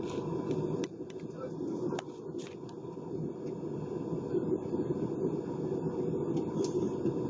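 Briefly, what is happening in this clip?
Steady in-flight cabin noise of an Airbus A320 airliner, engine and air noise heard from a window seat, with a few faint clicks.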